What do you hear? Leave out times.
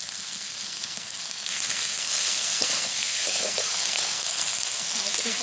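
Spices and vegetables sizzling in an oiled kadai as fresh kulekhara greens go in on top.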